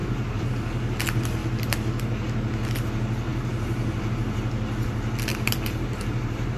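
A U-Lucky DF9225H12C 92 mm 12 V brushless computer fan running with a steady low hum. A few sharp clicks and knocks from handling its plastic frame come through, with a cluster of them near the end.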